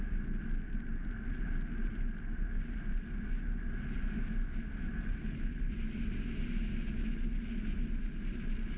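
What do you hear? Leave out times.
Steady rushing wind and road rumble of a velomobile rolling along at speed, heard from a camera mounted on its body.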